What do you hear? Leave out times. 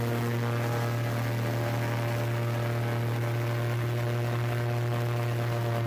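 Small airboat's V8 engine and propeller running at speed, a loud steady drone.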